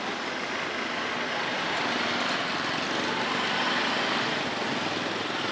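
Street traffic: a steady hum of vehicle engines that grows a little louder a few seconds in.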